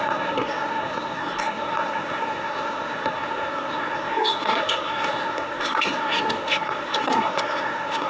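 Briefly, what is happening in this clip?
Tennis serve and rally on an outdoor hard court.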